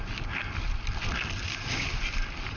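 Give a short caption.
Mountain bike descending a loose chalk trail. Steady tyre noise over chalk and grit, with frequent knocks and rattles from the bike over bumps.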